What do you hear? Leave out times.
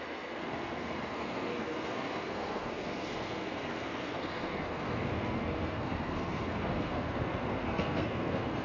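A ten-car JR West local train, a 221 series set coupled with a 223 series set, running into the platform.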